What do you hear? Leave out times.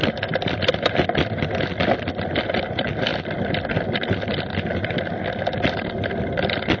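Mountain bike ridden fast over a forest dirt trail, heard from the rider's camera: a steady rush of wind on the microphone mixed with knocks and rattles from the bike over bumps.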